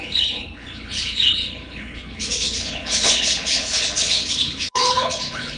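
Small pet birds chirping, sparse at first, then a dense run of chattering from about halfway through.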